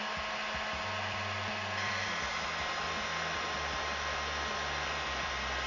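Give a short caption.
Electric heat gun running steadily, a rush of blown air with a faint whine, as it shrinks heat-shrink tubing over the joint of a plastic hook on a metal pole.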